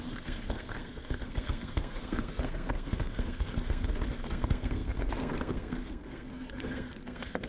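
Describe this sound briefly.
Mountain bike rolling fast down a dirt trail: constant rushing tyre and trail noise, with the bike rattling and knocking over rough ground throughout.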